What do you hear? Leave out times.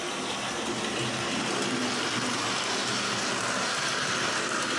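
Hornby OO-gauge Hogwarts Express model locomotive and coaches running on the track.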